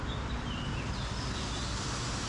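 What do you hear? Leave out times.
Road traffic going past: a steady low rumble of motor vehicle engines.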